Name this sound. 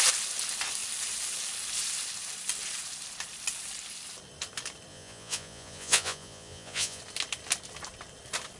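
frying pan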